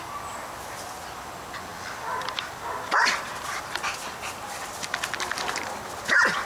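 Dogs playing rough and barking: two loud play barks about three seconds apart, with a few short, sharp sounds between them.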